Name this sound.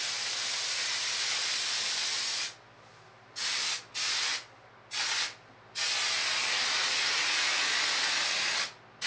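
spray foam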